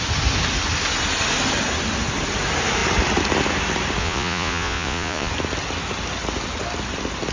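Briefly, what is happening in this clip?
Rain falling on a wet city street with traffic: a steady hiss.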